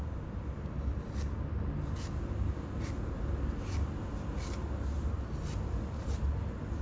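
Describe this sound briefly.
Kitchen knife peeling and slicing an apple over a wooden cutting board: many short, irregular scraping cuts as the blade goes through the skin and flesh, over a steady low hum.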